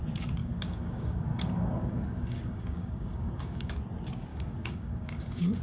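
Plastic parts of a Transformers Sandstorm action figure clicking and creaking as they are handled and pegged together, with a few sharp clicks, one right at the start. A short hum of voice near the end.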